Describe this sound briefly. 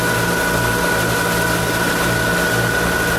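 Motorboat engine running steadily under way, a constant hum with a thin high whine, over the rush of water from its wake.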